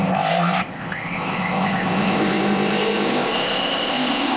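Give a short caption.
Hill-climb race car engines at full throttle, several cars in turn. The engine note climbs repeatedly through the gears and drops on lift-off and downshifts for the bends.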